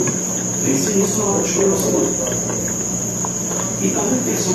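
Soft chewing with a few light clicks of cutlery on a glass plate, over a steady high-pitched insect chirring and a low constant hum.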